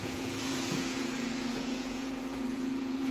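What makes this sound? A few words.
tram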